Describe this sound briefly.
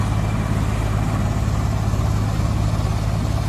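Wirtgen cold milling machine running, a steady heavy diesel hum with the grinding of its cutter drum milling off the old road asphalt.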